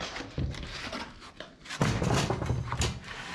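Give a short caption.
Sawn tamarack siding boards being handled on a sawmill's steel roller table: wood sliding and scraping, with several sharp wooden knocks and clatters as boards are turned and set down.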